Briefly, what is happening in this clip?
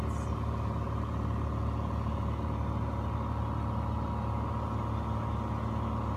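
Piper Dakota's six-cylinder Lycoming O-540 engine and propeller running steadily in flight, a constant drone heard inside the cabin.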